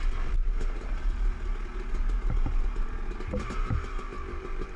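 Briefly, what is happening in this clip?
Yamaha YZ250 two-stroke dirt bike engine running on a trail, revving up and easing off with the throttle.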